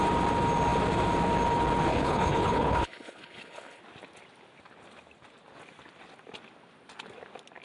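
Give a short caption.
Helicopter cabin noise: a steady turbine whine over a rumble.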